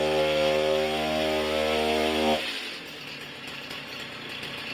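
Gasoline chainsaw running at high, steady revs, its exhaust smoking. About two and a half seconds in, the engine note cuts off suddenly, leaving a fainter rasping noise that tails away.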